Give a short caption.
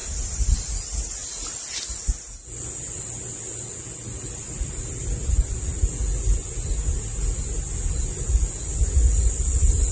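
Outdoor lakeside ambience: a low rumble of wind on the microphone under a steady high hiss.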